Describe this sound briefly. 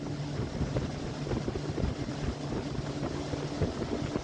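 Outboard motor of a Carolina Skiff running under way, with wind buffeting the microphone and water rushing past the hull.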